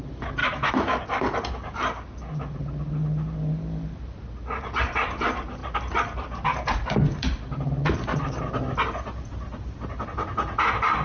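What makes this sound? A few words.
dog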